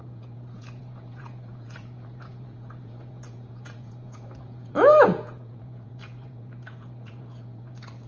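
Close-up chewing of a beef samosa, with small crisp crunches and mouth clicks from the fried pastry after a bite. About five seconds in there is one brief vocal sound from the eater that rises and falls in pitch, the loudest moment.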